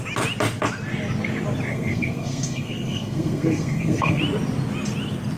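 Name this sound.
hammer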